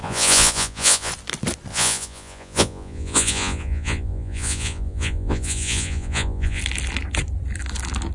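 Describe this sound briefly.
Sticky slime being squeezed and stretched by hand, giving irregular wet clicks, pops and crackles as trapped air bubbles burst.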